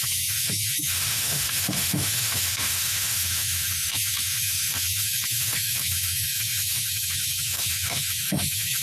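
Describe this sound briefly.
Chicken pieces and chopped red pepper sizzling steadily in oil in a frying pan.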